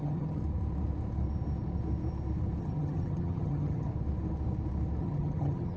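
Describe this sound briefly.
Cummins ISL9 diesel engine of a 2011 NABI 40-foot transit bus heard from on board, running with a steady low rumble.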